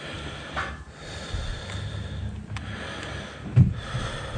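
Breathing and handling noise close to the microphone, with two dull low thumps, one about four seconds in and one near the end.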